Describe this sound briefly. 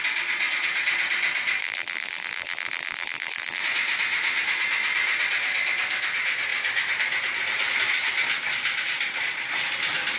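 Power drill spinning a flexible rotary chimney-cleaning rod inside a stainless-steel flue pipe, with a steady, unbroken motor noise throughout.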